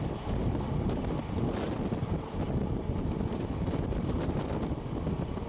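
Moving passenger train heard from on board: a steady rumble of wheels on track, with wind buffeting the microphone and occasional faint clicks from the rails.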